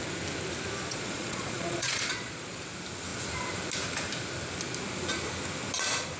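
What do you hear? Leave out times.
Egg-and-cornstarch-coated potato fries deep-frying in hot oil in a wok, a steady sizzle of bubbling oil. Three sharp clicks cut through it.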